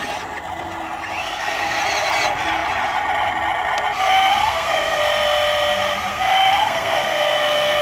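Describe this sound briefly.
The small electric motors of a WLtoys 16800 RC excavator whine as it works its arm and bucket.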